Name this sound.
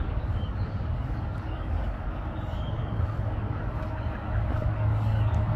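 engine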